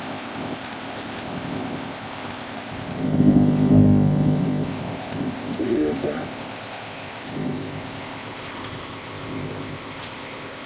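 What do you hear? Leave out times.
Rain falling steadily on paving stones and a wet street.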